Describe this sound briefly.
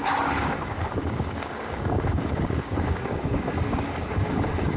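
Port crane machinery running while its spreader hoists a shipping container.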